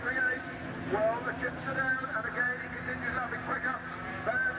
Castle Donington, UK - British Motorcycle Grand Prix 2000
500cc motorcycle race ... part one ... Starkeys ... Donington Park ... the race and all associated crowd noise etc ... Sony ECM 959 one point stereo mic to Sony Minidisk ...
Derby, UK, 9 July 2000